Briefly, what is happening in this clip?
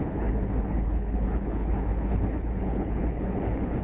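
Steady low rumble of a car on the move, engine and tyre noise heard from inside the cabin.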